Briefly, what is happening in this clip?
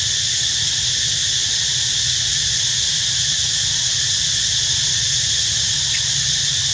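Steady chorus of insects droning without a break in several high, unchanging bands, over a low steady rumble.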